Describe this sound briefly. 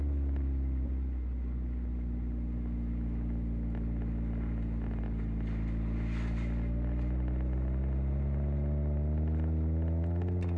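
Car engine heard from inside the cabin while driving on packed snow. Its pitch climbs slowly.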